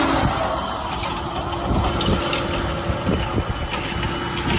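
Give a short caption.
Excavator running its hydraulic flail mower attachment, a dense mechanical noise with a steady hum.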